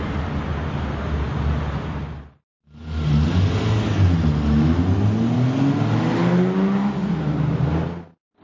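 Classic sports coupe's engine running at low speed; after a brief cut to silence about two and a half seconds in, the engine accelerates, its pitch climbing steadily for a few seconds before easing off.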